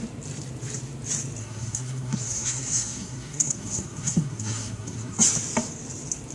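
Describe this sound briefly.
Spatula stirring a wet, chunky salmon-burger mixture in a stainless steel bowl: continuous irregular scraping and mushy stirring sounds.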